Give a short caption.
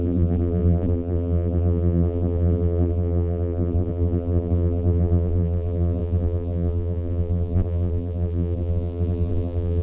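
Steady low rumble of riding noise on a moving mountain bike: wind buffeting the camera microphone, mixed with tyres rolling.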